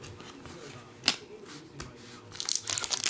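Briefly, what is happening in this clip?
Foil wrapper of a trading card pack being torn open and crinkled by hand.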